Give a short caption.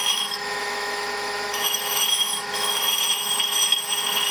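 Pedestal bench grinder running at speed with a steady whine while a large twist drill bit is sharpened on its abrasive wheel.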